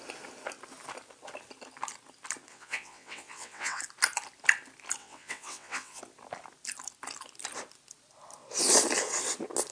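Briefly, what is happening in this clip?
Close-miked eating of tteokbokki topped with pizza: chewing, biting and wet mouth clicks in quick succession.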